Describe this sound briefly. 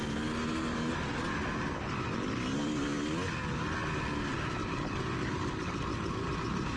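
Motocross bike engine running hard and revving up and down over and over, its pitch rising and falling with each turn of the throttle.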